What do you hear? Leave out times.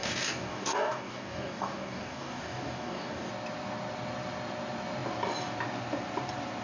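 Irregular sharp clicks and taps of a kitchen knife on a wooden cutting board and snow crab shell pieces as the legs are trimmed, in several short clusters, over a steady background hum.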